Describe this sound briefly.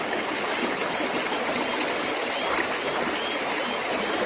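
Shallow stream running over rocks and stones, a steady, even rush of water with no breaks.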